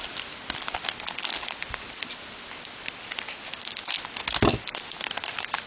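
Foil wrapper of a 2011-12 Score hockey card pack crinkling in the hands and being torn open, a run of short, sharp crackles that grows denser and louder over the last two seconds.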